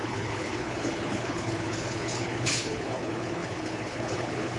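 Steady machine roar with a low hum from bakery equipment running beside a Sangak oven. About two and a half seconds in there is one short scrape, as an iron rod works in the oven.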